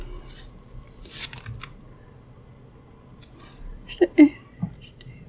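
Pen writing on paper: short, faint scratching strokes of the pen tip as small numbers are written, in a few bursts with pauses between.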